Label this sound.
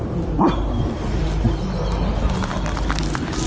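dog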